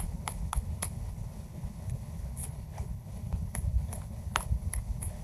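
Low, steady engine and road rumble inside the cab of a Chevy LUV 4x4 pickup on the move, with irregular sharp clicks or ticks a few times a second.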